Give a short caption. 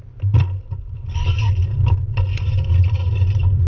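Wind and road rumble on a camera mounted on a moving road bicycle's handlebars, a heavy steady low rumble throughout.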